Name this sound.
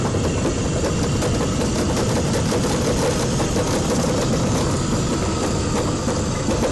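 bobsled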